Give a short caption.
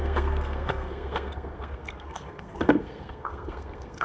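Close-miked eating sounds: chewing and mouth clicks while gloved fingers pull meat off boiled pork bones.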